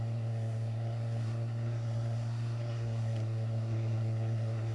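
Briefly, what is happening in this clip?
Hyundai hydraulic excavator's diesel engine running steadily with a deep hum.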